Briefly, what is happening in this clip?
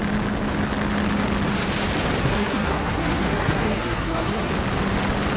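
Motor and pusher propeller of a fixed-wing RC survey aircraft running under power, with heavy wind rush over the microphone. A steady hum holds.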